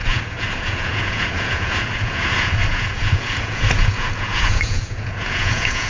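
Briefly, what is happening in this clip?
Nordica Helldorado skis hissing and chattering over suncupped glacier snow at speed, with wind rumbling across the helmet camera's microphone.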